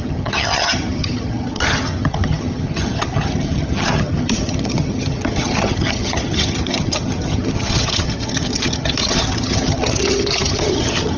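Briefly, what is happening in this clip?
Cellophane shrink wrap on a trading-card mega box being rubbed, scratched and torn open by hand, the plastic crinkling.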